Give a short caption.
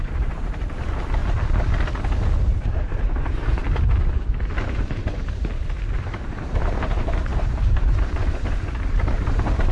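Mountain bike riding down a dirt singletrack: a steady rumble of tyres on dirt and wind buffeting the action-camera microphone, with rapid rattles and knocks from the bike over bumps and roots.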